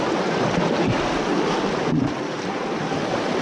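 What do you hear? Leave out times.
Shallow mountain stream rushing over rocks, a steady wash of running water.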